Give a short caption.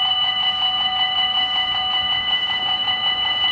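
Level-crossing warning bells ringing rapidly as the crossing activates ahead of an approaching train.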